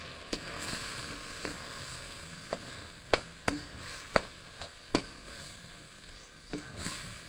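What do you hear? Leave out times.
Chopped tomatoes and vegetables sizzling in hot oil in a metal kadai, stirred with a spatula that knocks and scrapes against the pan.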